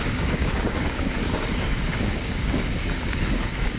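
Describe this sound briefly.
Wind buffeting the microphone of an action camera during a mountain bike ride on a dry, loose dirt trail, mixed with the steady noise of the tyres on the dirt and many small rattles and knocks from the bike.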